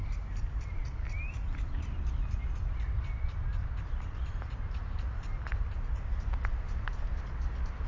botanischer garten, Berlin, Germany - irrigation
traffic noise, birds, sandy pathway
16 May 2013, 11:47